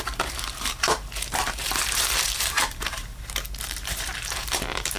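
Clear plastic packaging of a squishy toy crinkling as it is handled and pushed back into its plastic clamshell box, with several sharp plastic clicks, the loudest about a second in.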